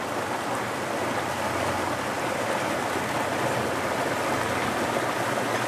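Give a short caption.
Water rushing and pouring at a canal lock, through and past the lock gates, as a steady rush that grows gradually louder.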